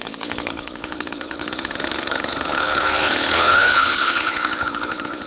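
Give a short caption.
Echo SRM-225 string trimmer's small two-stroke engine running with a circular saw blade spinning freely on its head, with no load.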